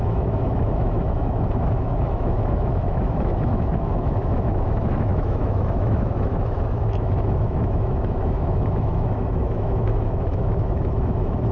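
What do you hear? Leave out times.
Wind buffeting the microphone and mountain bike tyres rumbling over a dirt track on a descent, a steady loud rush.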